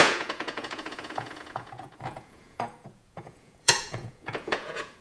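Steel rods and a long screwdriver clanking on metal: a sharp clank just after the start that rings on for over a second, then lighter clinks and a second clank about four seconds in.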